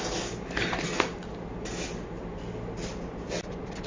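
A bottle of chalk paint being handled and opened: a few light clicks and knocks as the screw cap is twisted off and set down on the table.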